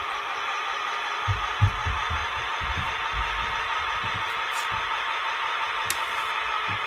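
Model railroad locomotive running on the layout with a steady hum. A cluster of low knocks comes about one and a half to three seconds in.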